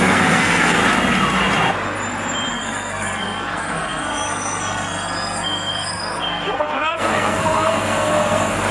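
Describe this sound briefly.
Heavy water cannon truck's engine running as it drives along a street.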